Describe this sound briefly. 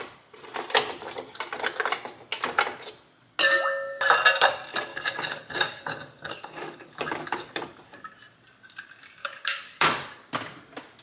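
Kitchen handling sounds.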